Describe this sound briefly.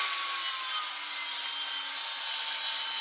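Electric angle grinder cutting and grinding coil-spring steel. The motor's pitch dips and rises again and again as the disc bites into the metal and eases off, over a steady hiss of grinding.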